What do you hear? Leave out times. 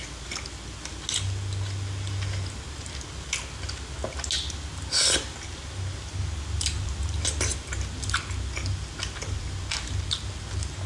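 Close-miked chewing and biting of soft shellfish (scallops and mussels in a thick sauce), with many scattered sharp, wet clicks and occasional crunches.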